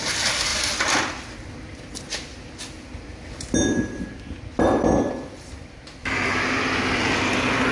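Two sharp metallic clanks with a short ringing, about a second apart, as metal engine parts are handled while the front timing plate is fitted to a diesel engine block. Near the end a steady mechanical hum starts abruptly.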